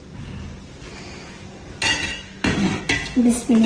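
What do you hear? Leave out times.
Metal ladle stirring milk in a large aluminium pot, scraping and clinking against the pot's sides.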